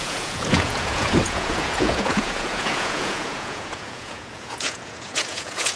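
Sea water splashing and surf washing as a person wades out of the shallows, loudest in the first few seconds, then quieter with a few sharp knocks near the end.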